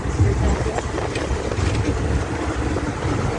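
Steady low rumble of a bus in motion, heard from inside: engine and road noise, with wind noise on the microphone.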